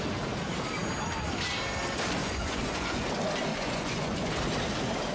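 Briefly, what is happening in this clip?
Crash of a heavy train ramming and exploding through a tank: a dense rumble with metal clatter that slowly dies away.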